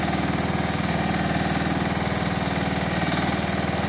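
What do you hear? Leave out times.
Small engine of a Tigon TE-10HD one-ton mini excavator running steadily, its pitch shifting slightly, as the machine is driven on its tracks.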